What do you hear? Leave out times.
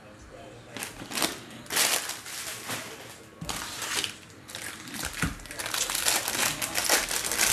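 Bowman trading-card pack wrappers crinkling as packs are opened and handled, in irregular bouts with short quieter pauses between.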